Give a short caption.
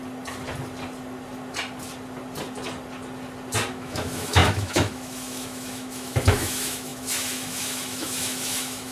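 Kitchen handling noises.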